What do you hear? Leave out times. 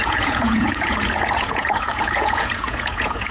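Wind buffeting the microphone in gusts over choppy water, with waves sloshing against a kayak hull and paddle blades splashing at each stroke.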